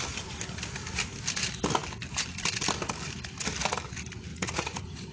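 Small toy cars clattering against each other as hands push them together and shuffle them, a quick, irregular run of light clicks and knocks.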